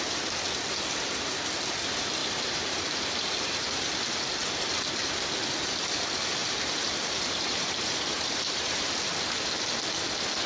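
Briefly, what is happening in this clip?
Steady rain, an even hiss of falling drops that does not let up.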